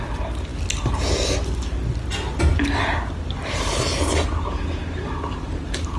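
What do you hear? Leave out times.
Close-miked eating of a handful of rice and chicken curry: wet chewing with scattered sharp mouth clicks and lip smacks.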